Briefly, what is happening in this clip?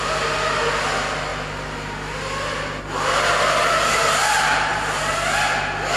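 Racing quadcopter's four 2300kv brushless motors spinning 5-inch props.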